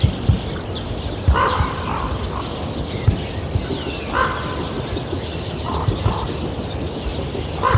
Suchy Las, road surrounding the landfill site - raven passing
ravens screams in the forest. proper wet natural reverb
Poland, 3 February, 14:57